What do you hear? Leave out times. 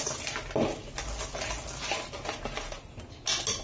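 Wire whisk beating cake batter in a stainless steel mixing bowl, its wires clinking against the metal sides.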